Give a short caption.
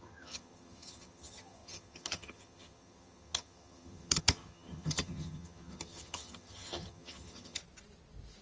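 Thin plastic protective film being peeled and crinkled off an AirPods Pro charging case.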